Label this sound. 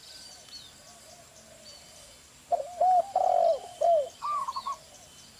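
dove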